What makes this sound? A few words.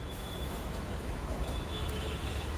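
background noise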